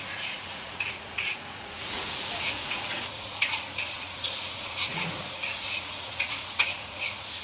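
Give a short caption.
Char koay teow frying in a wok: flat rice noodles, bean sprouts and prawns sizzle steadily while a spatula stirs and scrapes them.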